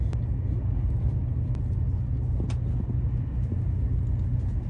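Steady low rumble of a train in motion, heard from inside the passenger cabin, with a few light clicks.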